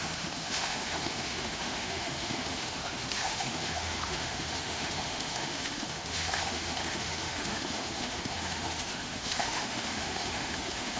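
Cold mountain spring water trickling and running steadily, with a few faint knocks about three seconds apart.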